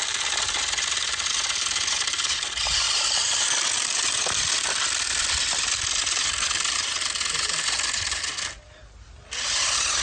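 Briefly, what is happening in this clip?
Toy remote-control cars driving on asphalt, their small electric motors and plastic gearboxes whirring continuously.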